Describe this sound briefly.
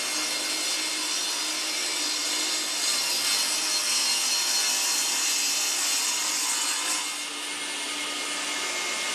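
Table saw running, its blade cutting a shallow rebate along a plywood fence piece in a couple of passes, with a steady motor whine.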